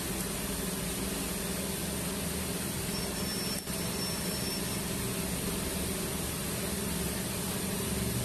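TIG welding arc on stainless steel pipe, filler rod fed in by hand: a steady hiss over a low hum, with a brief dropout about three and a half seconds in.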